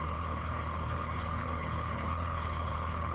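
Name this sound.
motorcycle engine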